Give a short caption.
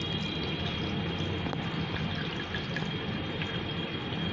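Thickened, boiled-down full-cream milk pouring from a jug through a steel mesh strainer into a bowl: a steady splashing trickle.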